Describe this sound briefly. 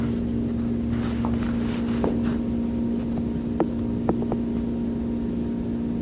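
Steady electrical hum with a few sharp clicks.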